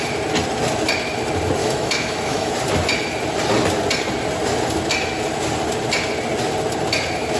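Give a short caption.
Razorback Model C bacon slicer running.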